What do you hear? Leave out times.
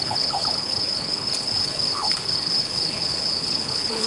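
Insects trilling in a steady, high-pitched, finely pulsing chorus.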